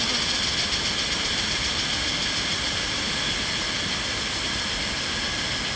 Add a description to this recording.
In the woods, Cicada sounds, Zoom H2n MS+XY